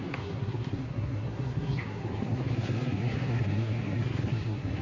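Street traffic: motorbike engines running with a steady low hum under a wash of road noise, and two brief high chirps about half a second and two seconds in.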